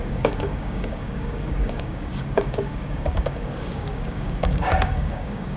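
Computer keyboard keystrokes: scattered single clicks and short runs of typing, with pauses between them.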